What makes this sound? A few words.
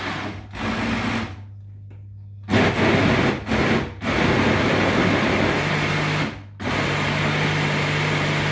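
blender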